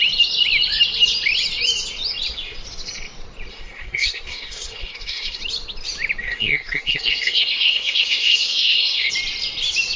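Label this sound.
birds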